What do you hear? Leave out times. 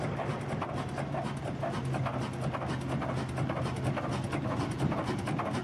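An engine running steadily close by, with a fast, even stream of firing pulses over a low hum.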